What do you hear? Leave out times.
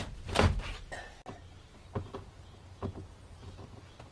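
Cordless drill boring a small pilot hole down through the van floor: a few short trigger bursts.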